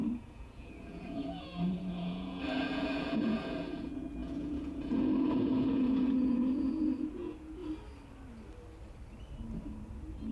contact microphones & stereo microphone
Utrecht, The Netherlands